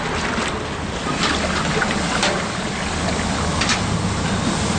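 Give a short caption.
Street-food wok cooking.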